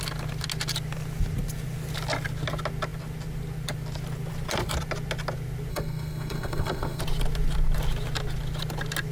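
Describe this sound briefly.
Screwdriver and hands working the plastic gauge-cluster bezel of a 1992–95 Honda Civic dash: scattered small clicks and light rattles as its screws are backed out.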